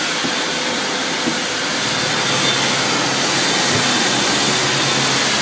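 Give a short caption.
Electric blower running steadily with a rushing hiss of air as it inflates a large clear plastic tube, with a faint high whine over it.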